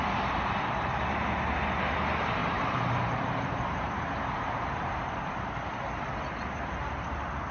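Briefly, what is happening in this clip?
Steady road traffic noise, vehicles going by with a low rumble.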